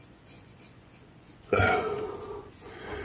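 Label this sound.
straight razor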